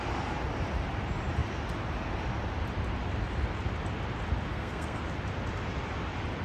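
Tram running: a steady low rumble.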